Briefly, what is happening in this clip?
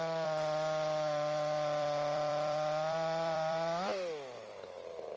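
Ported Echo CS-355T, a 35cc two-stroke top-handle chainsaw with a 16-inch bar and 3/8 low-profile chain, bucking firewood logs.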